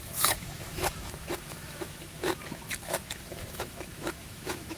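A person chewing a mouthful of crunchy papaya salad close to the microphone. There is a sharp crunch about half a second in, then irregular crisp crunches and mouth clicks every few tenths of a second.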